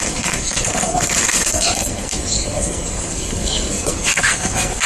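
Freshly caught live puti fish flapping in a container: an uneven scatter of short, sharp wet clicks and slaps.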